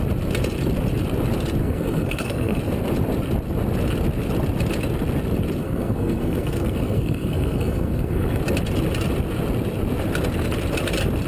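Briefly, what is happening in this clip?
Mountain bike descending a dirt trail at speed: steady wind buffeting on the microphone over the rumble of knobby tyres on packed dirt, with scattered clicks and rattles from the bike over bumps.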